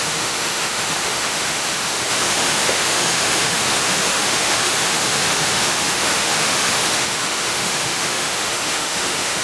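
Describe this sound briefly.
Waterfall: thin streams of water falling off a rock ledge into a pool, making a steady rushing hiss.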